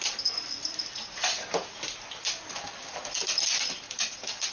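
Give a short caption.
An otterhound and a cat playing on a hard floor.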